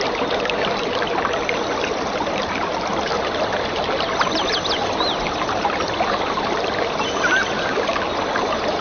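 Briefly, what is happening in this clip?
Steady sound of flowing water, like a running stream.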